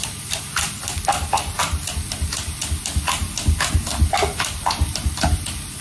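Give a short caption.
Pancake batter being stirred in a plastic mixing bowl.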